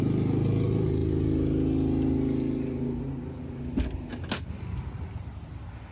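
A motor vehicle engine running steadily, then fading away between about two and a half and three and a half seconds in. It is followed by two sharp knocks about half a second apart.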